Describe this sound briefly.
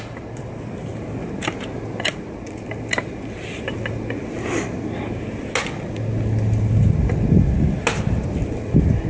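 A Bark River Bravo Crusader knife chopping into a dry wooden pole.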